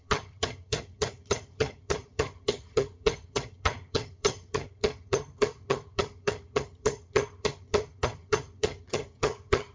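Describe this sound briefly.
Metal meat tenderizer mallet pounding pork cutlets flat through plastic wrap on a wooden board.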